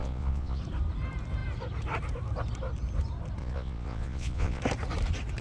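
A dog panting as it walks on a leash.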